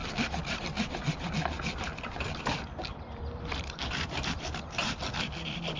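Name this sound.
hand saw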